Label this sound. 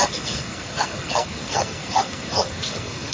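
pen on paper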